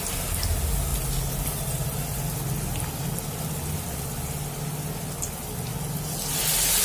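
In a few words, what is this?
deep frying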